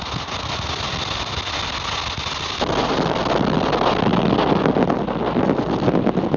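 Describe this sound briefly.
Falcon 9 first-stage booster's Merlin engine firing on its landing burn and touchdown.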